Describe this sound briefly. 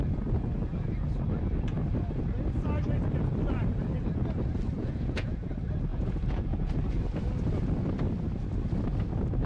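Boat engine running steadily under heavy wind noise on the microphone and water wash, with a few sharp clicks.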